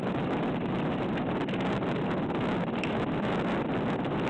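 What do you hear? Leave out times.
Loud, steady rumble of wind and vibration on a bike-mounted action camera's microphone during a mountain-bike ride down a rough singletrack.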